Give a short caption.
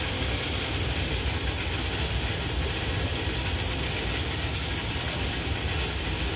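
Ballast regulator working along the track, sweeping leftover ballast stones off the rails. A steady engine rumble sits under a hiss of brushed stones that grows gradually louder as the machine draws nearer.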